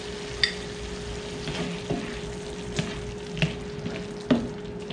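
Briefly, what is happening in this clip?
Pork and pepper stir-fry sizzling in a nonstick frying pan as it is stirred with a spatula, with scattered light scrapes and taps of the spatula against the pan.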